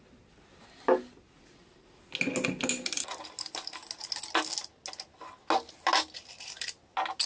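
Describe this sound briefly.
Irregular clicks and light metallic clinks as an angle grinder is handled by hand, its cutting disc and clamping nut knocked and turned; the grinder's motor is not running.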